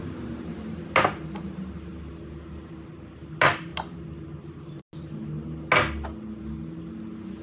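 Three sharp clinks on a stainless steel mixing bowl while spices are added, about two and a half seconds apart, each ringing briefly, over a steady low hum.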